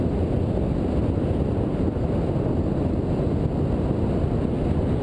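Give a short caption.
2004 Mini Cooper S at speed on a track, heard as a steady, loud rush of wind and road noise with no distinct engine note standing out.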